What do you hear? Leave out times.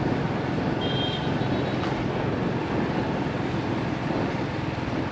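Steady road traffic noise.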